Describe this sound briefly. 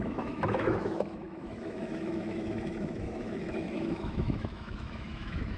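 Water splashing and churning in an open bass boat livewell as largemouth bass are put in.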